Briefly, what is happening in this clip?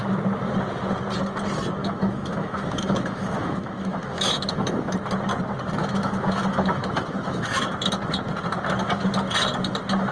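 Six-cylinder diesel engine of a Doosan DX255LC excavator idling steadily.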